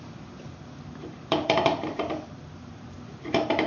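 Aluminium drink can clinking and rattling in two short bursts, about one and a half seconds in and again near the end, as a string 'fishing line' is jiggled in its opening and the can is handled.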